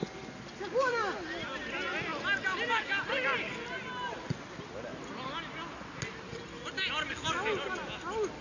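Shouting voices of players and spectators on a football pitch during a match, with a few sharp knocks between the calls.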